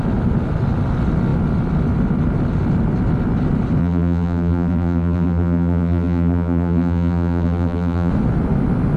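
Steady riding noise from a Yamaha R15M motorcycle on the move: a low, unbroken rush of wind over the microphone with the running bike underneath.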